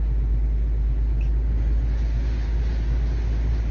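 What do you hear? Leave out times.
FAW JH6 tractor-trailer under way: its diesel engine and tyres make a steady, even low rumble.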